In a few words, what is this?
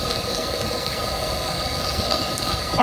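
poultry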